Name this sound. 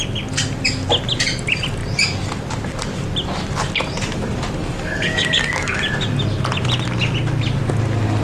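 duckling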